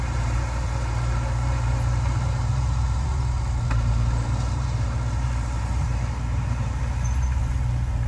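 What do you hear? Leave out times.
Small crawler bulldozer's diesel engine running steadily as it pushes soil with its blade, a low, even drone with no break.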